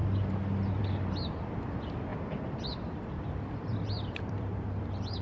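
Steady street traffic noise with a low engine hum, and a bird chirping briefly about four times.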